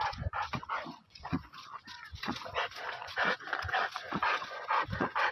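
Dog whimpering and yipping in short, irregular bursts as it noses and digs into a snake's burrow, with the scrape and knock of a digging tool in dry, stony soil.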